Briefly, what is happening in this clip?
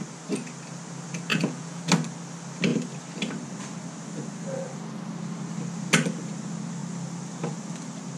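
Metal clinks and knocks of a wrench on a pressure gauge's brass fitting as the gauge is tightened into a reverse osmosis filter housing.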